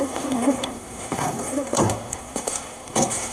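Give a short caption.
Flies buzzing close around the microphone, swelling and fading as they pass.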